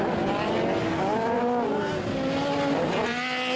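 Several Volkswagen Beetle-engined autocross buggies racing on a dirt track, their air-cooled flat-four engines revving hard over one another. The pitch climbs and drops repeatedly as they accelerate and shift, with one sharp rev rising and falling near the end.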